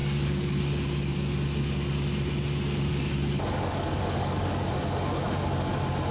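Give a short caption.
Cessna's single piston engine droning steadily inside the cabin, mixed with wind rush, during the approach and landing roll.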